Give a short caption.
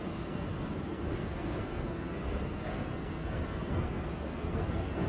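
R142A subway train running along the track, a steady rumble of wheels and car noise heard from on board.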